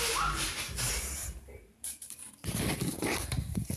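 Phone handling noise: rubbing and scraping right on the microphone as the phone is moved. A rush comes first, then after a short pause a dense run of crackling clicks.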